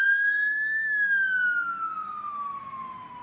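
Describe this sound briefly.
Fire engine siren switching on and wailing in long rising-and-falling sweeps.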